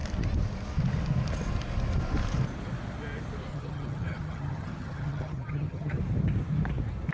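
Wind buffeting a handheld camera's microphone as a low, uneven rumble, with handling knocks and footsteps as it is carried up stone steps.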